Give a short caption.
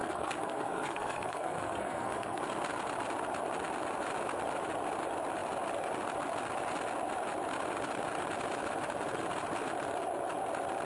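Miniature railway caboose rolling along the track: a steady, loud rumble of its wheels on the rails, with faint clicks.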